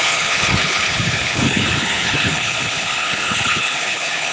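Electric hand drill spinning a cylinder hone inside an engine block's cylinder liner: a steady, slightly wavering motor whine, with rough scraping of the hone against the bore through the middle.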